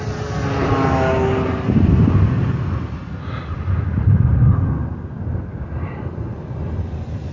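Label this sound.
RC airplane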